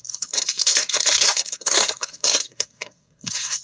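Foil trading-card pack wrapper being torn open and crinkled by hand: a run of crackling rustles, loudest about halfway through, with a short pause near the end.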